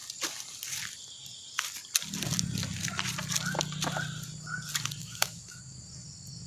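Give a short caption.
Steady high insect buzzing, with scattered sharp clicks and rustles of fishing tackle being handled.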